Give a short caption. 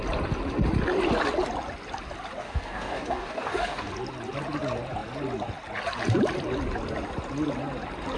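Canal water flowing steadily.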